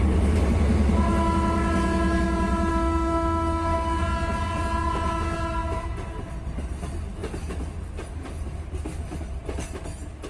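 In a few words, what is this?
freight train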